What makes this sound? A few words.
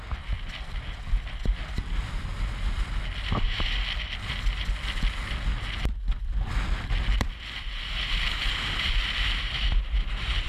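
wind noise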